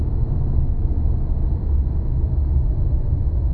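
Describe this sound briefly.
Opel Commodore C's straight-six engine and tyres heard from inside the cabin while driving at low speed: a steady low drone with a faint engine note that rises and falls gently.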